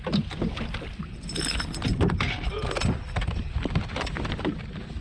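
Irregular clicks, knocks and rattles of an angler handling rod and gear on a bass boat while landing a just-hooked bass, over a steady low rumble.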